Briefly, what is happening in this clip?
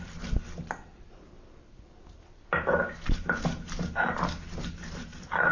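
Garlic cloves being ground to paste on a sil-batta: the grinding stone scraping over the stone slab in repeated strokes, with a few sharp knocks of stone on stone.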